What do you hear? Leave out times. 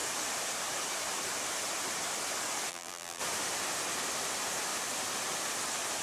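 The Dzhur-Dzhur waterfall pouring onto rocks: a steady, unbroken rush of falling water.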